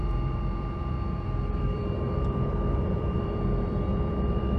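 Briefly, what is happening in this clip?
Helicopter turbine engine and rotors running: a steady high whine over a deep rumble, heard from inside the cabin.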